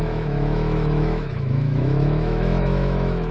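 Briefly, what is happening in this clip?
Side-by-side UTV engine running under throttle on a rough trail, its pitch rising and falling with the throttle.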